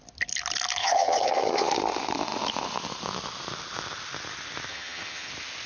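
Diesel fuel running from a battery-powered transfer pump's hose into a plastic fuel can as a torpedo heater's tank is drained for storage. After a few clicks it splashes loudly about half a second in, then settles into a steady, quieter flow.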